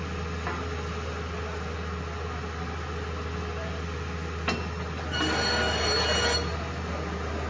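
Truck-mounted borewell drilling rig running with a steady, low drone. A sharp knock comes about four and a half seconds in, then a shrill metallic squeal lasting about a second.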